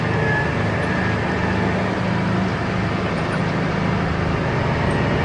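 Farm tractor's engine running steadily at an even, low speed.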